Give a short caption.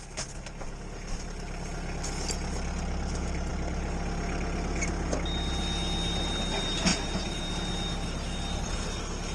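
56 HP Kubota tractor engine running steadily, driving the Fransgård log winch.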